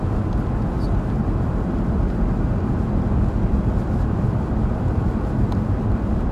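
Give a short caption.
Steady low rumble of a vehicle driving on a snowy highway: tyre and engine noise heard from inside the cabin.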